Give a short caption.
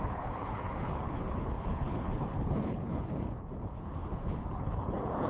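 Steady rush of wind and road noise from a bicycle rolling along a city street, mixed with the noise of car traffic.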